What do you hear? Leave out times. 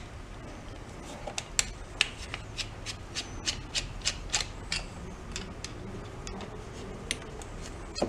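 A thin screwdriver and fingers working at the small metal sensor terminals in the center of a pressure cooker's heating plate: faint scattered metallic clicks, ticks and scrapes.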